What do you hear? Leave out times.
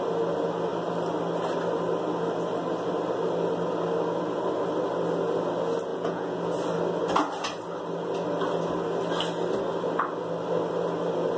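A steady mechanical hum, with a few faint knocks and clicks now and then.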